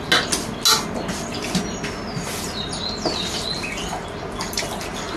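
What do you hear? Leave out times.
Hands mixing rice and curry on stainless steel plates.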